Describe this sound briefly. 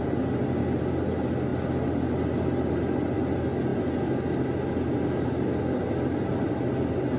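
Turbofan jet engines of a taxiing Boeing C-40C (a military Boeing 737-700) running at taxi power, a loud steady engine noise with a low hum.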